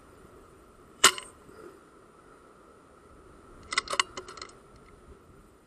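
A single shot from a sub-12 ft-lb FX Wildcat Mark III Compact .177 air rifle, a short, sharp crack about a second in. About three seconds later comes a quick run of clicks.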